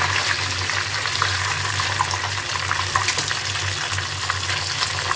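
Flour-coated fish pieces deep-frying in a pot of hot oil: a dense, steady sizzle full of small crackles and pops, over a low steady hum.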